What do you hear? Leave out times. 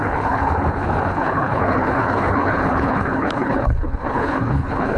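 Steady background noise of a kayak sitting on pool water.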